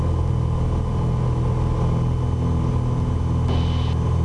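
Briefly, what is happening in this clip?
Piper Dakota's six-cylinder Lycoming engine and propeller at takeoff power, a loud steady drone heard in the cockpit through the takeoff roll and climb-out.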